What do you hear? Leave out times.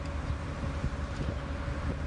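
Strong wind buffeting the microphone in gusts.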